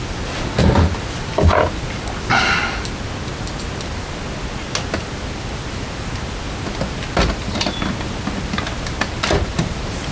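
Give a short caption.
Screws being driven into a plastic boombox case with a hand screwdriver, and the case being handled: scattered clicks and knocks with a few short scraping sounds.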